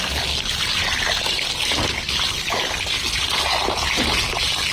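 Water running and splashing as a catch of fish is washed in a container, with a steady rush of water and irregular small splashes.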